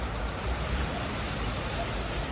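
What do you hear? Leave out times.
Swollen river in flood, fast water rushing in a steady, even roar, with a low rumble underneath.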